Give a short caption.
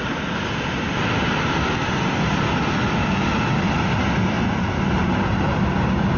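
Airliner's jet engines running as the plane taxis and turns.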